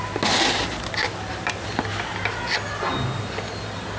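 Handling noise from the recording device as it is moved in toward the screen: a brief rustle about half a second in, then about five light clicks and taps at uneven intervals, over a faint steady hum.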